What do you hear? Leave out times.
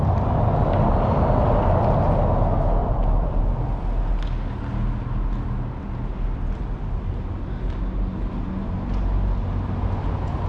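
A Tesla Model S electric car rolling over cobblestones in a vaulted stone passage, a steady low tyre rumble with no engine note.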